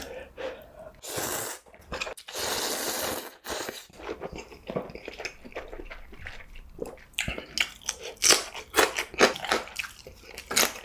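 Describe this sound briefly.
Instant noodles being slurped and chewed: wet slurps and smacking chews.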